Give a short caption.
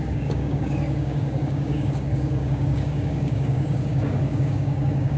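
A motor engine running at a steady speed, a low, even hum with no change in pitch or loudness.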